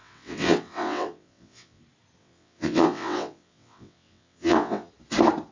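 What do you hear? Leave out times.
Kitchen knife slicing lengthwise through eggplant on a wooden cutting board.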